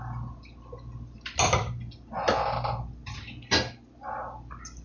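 Handling noises at a kitchen counter: three sharp clicks and knocks, a second or two apart, with short rustles between them.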